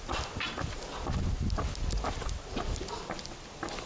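Footsteps of a walker on a village lane: a run of irregular short clicks and taps, with a low rumble from about a second and a half to two seconds in.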